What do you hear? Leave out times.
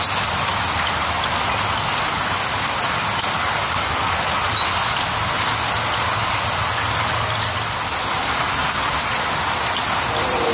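Backyard water fountain splashing steadily, a continuous patter of falling water drops.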